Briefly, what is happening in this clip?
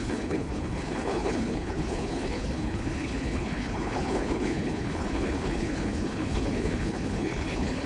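Coal cars of a freight train rolling past close by: a steady rumble of steel wheels on rail with a clickety-clack of the wheelsets.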